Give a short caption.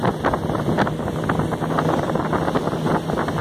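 Open launch's outboard motor running steadily at speed, a low drone under the rush of water along the hull, with wind buffeting the microphone throughout.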